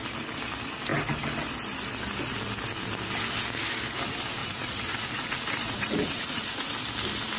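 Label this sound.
frying pork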